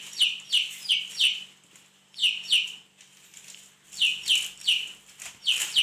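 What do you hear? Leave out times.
Clothes and their plastic wrapping rustling as garments are handled out of a cardboard box.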